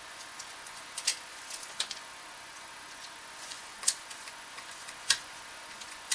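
Small, irregular metallic clicks of a screwdriver working the small screws on a bug zapper's metal top plate, a few sharp ticks spread unevenly over a steady hiss.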